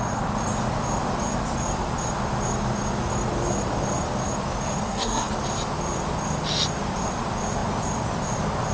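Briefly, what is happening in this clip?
Insect chirping steadily outdoors.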